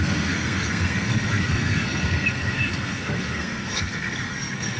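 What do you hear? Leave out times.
Freight train's open wagons rolling past.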